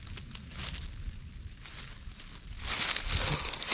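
Dry fallen leaves rustling and crackling as a hand pushes them aside around a porcino mushroom, getting louder near the end, over a low rumble.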